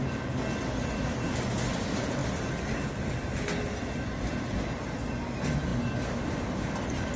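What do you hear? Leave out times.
Freight train of autorack cars rolling past close by: a steady rumble of steel wheels on rail, with scattered sharp clacks from the wheels at rail joints.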